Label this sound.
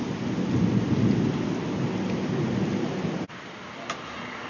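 thunderstorm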